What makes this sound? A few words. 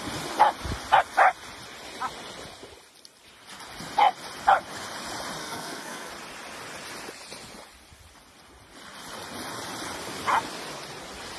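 dog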